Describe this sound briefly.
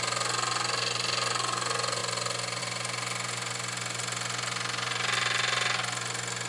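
Grinding wheel on a lathe grinding attachment running with a steady motor hum, grinding the radius on a small form tool. A hissing grind swells and eases repeatedly as the tool is worked against the wheel.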